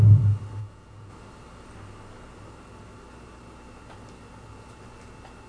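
A deep, low boom right at the start that dies away within a second, then a low steady hum with a few faint clicks, from the horror film's soundtrack.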